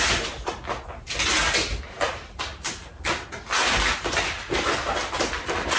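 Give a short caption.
Car-wrap vinyl film being lifted, stretched and pressed by hand onto a car body: irregular crackling and rustling bursts of plastic film, some sharp, at uneven intervals.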